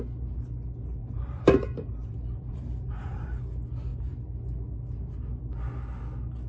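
A man's heavy breathing while in pain from extremely hot pepper jerky: two long breathy exhalations a few seconds apart, with one short, loud, cough-like sound from his throat about one and a half seconds in. A steady low hum lies under it.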